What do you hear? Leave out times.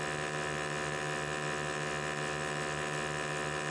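Combustion analyzer's sampling pump running steadily as it draws air from the tent, a hum with a fast, regular low pulse.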